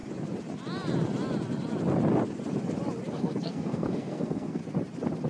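River rapids rushing and splashing close by as a boat drifts through whitewater, with wind buffeting the microphone. A short voice exclamation comes about a second in.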